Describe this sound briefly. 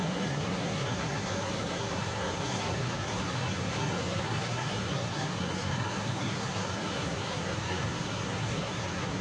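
Maxxi Bimo 102 crawler combine harvester's engine running hard at high revs as the machine drags itself out of deep paddy mud over a wooden log.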